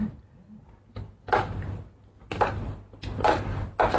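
A spoon scraping and knocking in a small plastic bowl: four short strokes about a second apart, each with a brief scrape after it.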